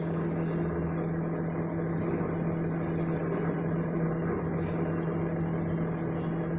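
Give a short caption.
A steady mechanical hum with a constant low tone, unchanging throughout.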